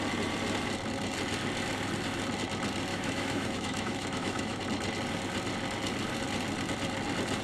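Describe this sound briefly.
Hand-sanding strokes along a carbon-steel knife blade clamped in a vise.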